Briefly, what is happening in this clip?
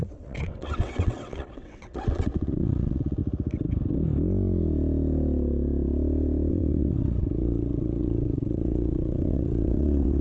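KTM 350 XCF-W four-stroke single-cylinder dirt bike engine running under riding load, its pitch rising and falling with the throttle.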